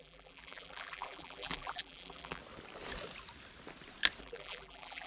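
Spinning reel being cranked to retrieve a lure, with a few sharp clicks from reel and rod handling, the loudest near the end. The rush of a small creek runs underneath.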